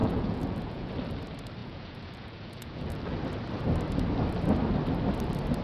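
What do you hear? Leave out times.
Thunderstorm.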